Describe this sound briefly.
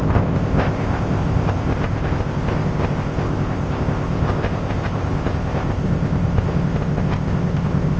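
Yamaha FZ-09 motorcycle's three-cylinder engine running at a steady cruise, with wind rushing over the microphone.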